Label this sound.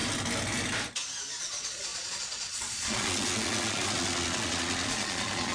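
truck engine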